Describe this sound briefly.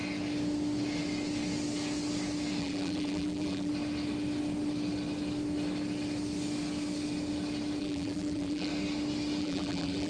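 Steady hum of spray booth machinery at one constant pitch, with the hiss of a compressed-air spray gun rising and falling as the trigger is pulled while stain is sprayed onto a wooden door.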